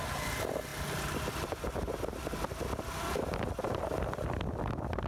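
Wind buffeting the microphone of a camera held on a moving motorcycle, with the motorcycle's engine running under it.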